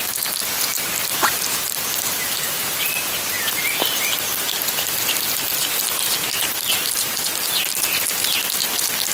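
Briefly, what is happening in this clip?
European hedgehog chewing and smacking on a piece of cheese: quiet, rapid clicking sounds of its mouth working.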